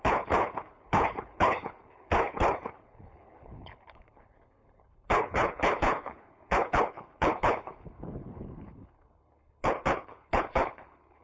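Semi-automatic pistol firing rapid shots, mostly in quick pairs about half a second apart: double taps on each target during an IPSC practical shooting stage. The shots come in three bursts, with pauses of a couple of seconds where the shooter moves between positions.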